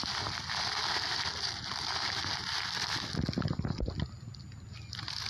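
Crumpled paper and plastic wrappers rustling and crackling as they are gathered up by hand, with a burst of louder crunches and thumps about three and a half seconds in.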